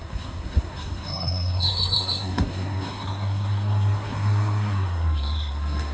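A motor vehicle engine running nearby as a low, steady hum that grows louder through the middle and drops in pitch near the end. A short burst of high bird chirps comes about two seconds in.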